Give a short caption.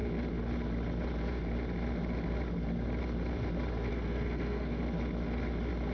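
Dirt-track race car's engine idling steadily, heard loud from inside the cockpit, with no revving.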